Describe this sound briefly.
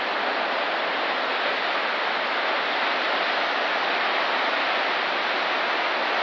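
Ocean surf washing steadily, an even hiss with no single breaking wave standing out.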